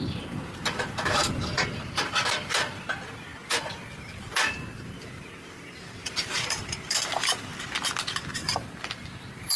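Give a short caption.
A portable gas camping stove being unpacked and set up on a wooden table: a string of sharp clicks and knocks from its hard carrying case, the stove being set down and a small metal pot placed on the burner.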